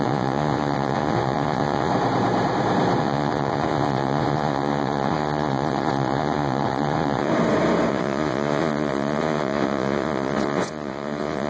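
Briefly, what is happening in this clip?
Engine of an aquatic weed-harvesting machine and its shore conveyor running steadily, the hum shifting in pitch and level abruptly a few times.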